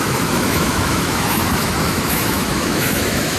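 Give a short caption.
Steady rushing of a nearby mountain stream.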